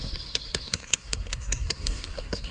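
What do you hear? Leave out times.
Songbirds chirping in quick series of high notes over a steady patter of rain.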